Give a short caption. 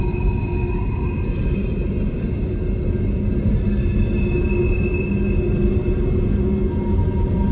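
Empty coal hopper cars of a CSX freight train rolling into a rock tunnel. The steel wheels squeal against the rails in several steady, sustained tones over a continuous low rumble.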